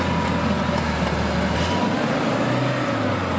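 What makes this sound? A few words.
SUV engine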